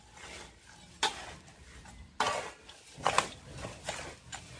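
Metal scoop stirring and scraping a dry bait mix of powder, bran, seeds and roasted peanuts in a large stainless-steel basin: an irregular gritty rustle with a few sharper scrapes against the metal.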